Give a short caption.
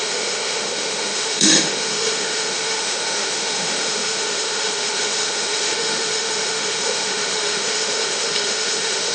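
A metal spoon knocking and scraping against a stainless steel saucepan.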